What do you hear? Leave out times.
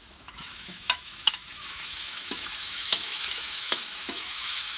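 Raw beef going into hot oil and garlic in a steel wok.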